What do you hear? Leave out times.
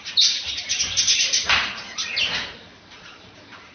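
A flock of caged budgerigars and ringneck parakeets chirping and chattering, many short high calls overlapping.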